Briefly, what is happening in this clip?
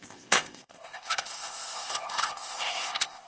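Abrasive sponge rubbed by hand over the wet clear coat of a carbon fiber fender: a scratchy rubbing in repeated strokes.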